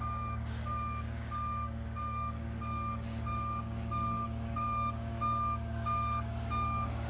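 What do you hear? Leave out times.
Road-patching truck's engine running steadily.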